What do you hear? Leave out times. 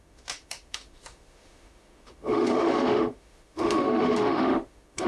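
A clear plastic cake-collar film is peeled and unwound from a cheesecake. First come scattered light crackles of the film.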